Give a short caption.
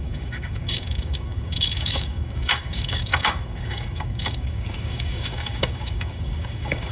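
Scattered small metal clinks, ticks and scrapes as the front axle nut is spun off by hand and the axle is worked out of the fork, with a few sharper clicks, over a steady low background rumble.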